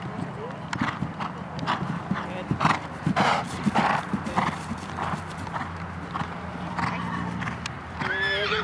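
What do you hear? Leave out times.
Horse cantering on grass, its hoofbeats coming as a run of irregular thuds.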